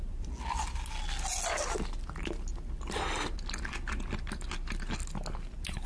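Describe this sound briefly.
Close-miked mouth sounds of biting into and chewing a blue jelly cube on a stick: a dense run of quick, wet clicks and crunches.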